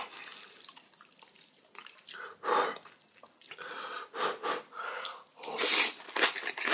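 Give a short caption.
A person slurping ramen noodles and chewing, in irregular wet bursts with a few longer slurps.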